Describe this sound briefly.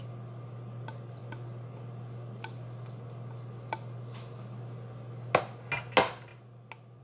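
A spoon scraping and clinking against a bowl and a glass baking dish while ground-meat sauce is spooned out, in scattered sharp clinks.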